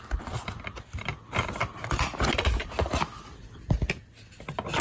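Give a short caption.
Hands handling a plastic DVD case and disc: scattered rustles, scrapes and several sharp plastic clicks.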